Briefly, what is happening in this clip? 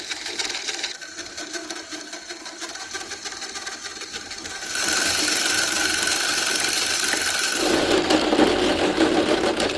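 Lego Technic treadmill running.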